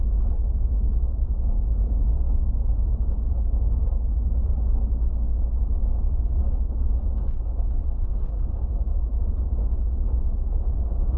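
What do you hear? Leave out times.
Regional bus driving along, its engine and tyre noise heard from the cab as a steady low rumble.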